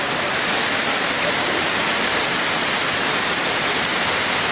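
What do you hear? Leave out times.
Heavy rain falling steadily: an even, unbroken hiss of rainfall on leaves and ground.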